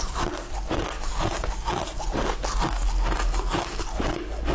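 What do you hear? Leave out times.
Close-miked crunching and chewing of frozen shaved ice.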